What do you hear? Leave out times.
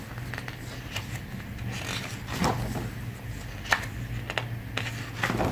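Thick photobook pages in a ring binder being turned by hand: a handful of soft paper rustles and flicks.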